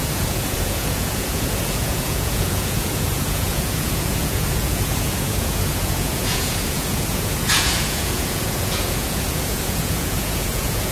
Soundscapes > Indoors
ANVSN0005 ROOMTONE#1
Noche. Interior: Cocina de un departamento en la ciudad. Tranquilo. Grabado con un Moto g32 Producido en Tucumán, Argentina, en 2025 Night. Interior: City appartment kitchen. Quiet. Recorded on Moto g32 Produced in Tucumán, Argentina, in 2025
kitchen, roomtones, night, roomtone, department, quiet, interior